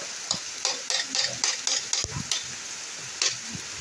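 Metal spoon stirring pak choy and baked beans in a metal pan, clinking and scraping against it in a quick run of strokes, then once more near the end, over a steady sizzle from the pan on the fire.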